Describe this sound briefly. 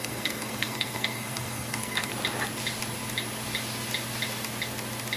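First-generation iPad's on-screen keyboard clicking faintly, a short high tick for each key tapped, in irregular runs of quick taps while a web address is typed.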